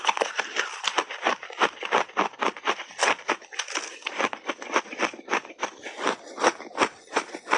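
Crunching and chewing of mouthfuls of hard shaved ice: a rapid, uneven series of crisp crunches, about four a second.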